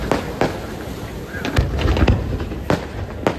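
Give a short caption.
Aerial firework shells bursting: about eight sharp bangs at uneven intervals, some close together in pairs.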